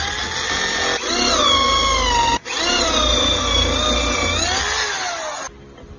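Corded electric drill boring holes into a wooden header beam for lag screws. Its whine rises and falls in pitch as the bit loads up in the wood. It stops for a moment about two and a half seconds in, then runs again and cuts off near the end.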